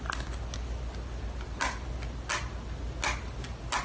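Bubbles of a pineapple-shaped hard-shell pop-it fidget toy being pressed one at a time with the fingers. There are six sharp pops, most about three-quarters of a second apart.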